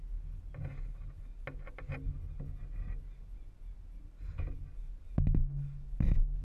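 Knocks and bumps of a climber moving against an aspen trunk: a few light knocks about two seconds in, then a quick run of sharp, loud knocks near the end.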